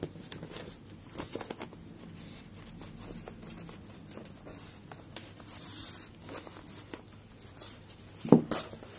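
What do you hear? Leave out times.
Crocheted cotton fabric rustling and scraping as hands stretch the bag sideways and work it over a book, with scattered soft clicks.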